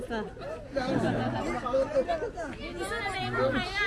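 Several people talking at once: overlapping casual chatter, no single clear voice.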